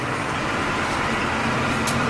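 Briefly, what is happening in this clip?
Steady drone of a Hino AK front-engine bus's diesel engine and road noise, its pitch shifting now and then.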